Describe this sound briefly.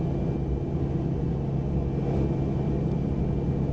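Pilatus PC-12's single Pratt & Whitney PT6A turboprop engine running at a steady idle, heard from inside the cabin, with a low even drone and a fainter high whine that comes and goes.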